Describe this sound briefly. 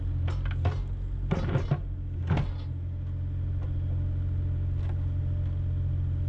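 Mini excavator's diesel engine running steadily while its steel bucket digs and scrapes through stony soil, with frequent sharp metallic clanks and knocks.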